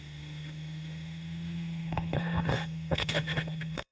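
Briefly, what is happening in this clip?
Lifted Jeep Cherokee XJ's engine running at low, steady revs as it crawls over rock ledges.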